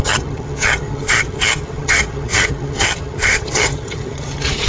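Aerosol brake and parts cleaner sprayed onto a scooter's front brake caliper in about nine short squirts, roughly two a second, then a longer, fainter spray near the end.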